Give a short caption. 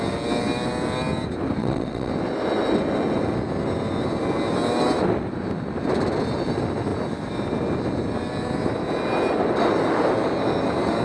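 1997 Yamaha YZ125 two-stroke engine under way on the road.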